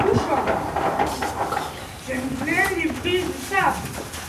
Couloir de la SEGPA, collège de Saint-Estève, Pyrénées-Orientales, France - Couloir de la SEGPA, devant la classe de M. Combes
Dans le couloir de la SEGPA, devant la classe de M. Combes.
Preneur de son : Anthony.
18 February, 14:40